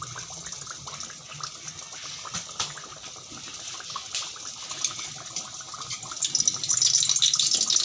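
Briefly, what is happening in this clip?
Bhatura dough deep-frying in hot oil, sizzling and bubbling steadily while a wire skimmer presses it down.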